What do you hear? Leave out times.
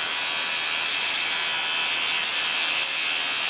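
Boteng Kemei electric shaver running steadily, its side trimmer blade cutting through mustache hair, a constant high buzz.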